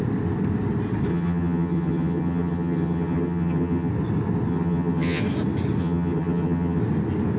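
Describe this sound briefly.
Cabin noise of a Boeing 737-800 taxiing: a steady low rumble from its CFM56 turbofan engines at taxi power and the rolling airframe.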